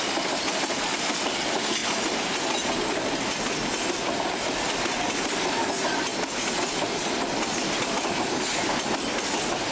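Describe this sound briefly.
Freight train cars rolling steadily past close by: steel wheels running on the rails as tank cars and boxcars go by.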